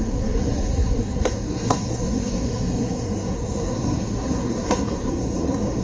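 Sharp pops of a tennis ball being struck on a serve rally: two close together about a second in, and a louder one about four and a half seconds in, over a steady low background rumble.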